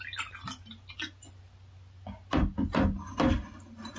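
Soju poured from a green glass Jinro bottle into a shot glass, with faint trickling, then three sharp glass knocks on the table about two to three seconds in as the bottle and glass are handled.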